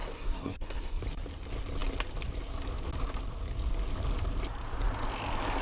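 Mountain bike riding along a dirt trail: a constant, uneven low rumble on the riding camera's microphone, with scattered clicks and rattles from the tyres and bike.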